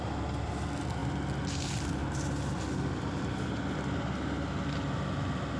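Diesel engine of a Volvo crawler excavator running steadily while it works, with a short burst of hiss about two seconds in.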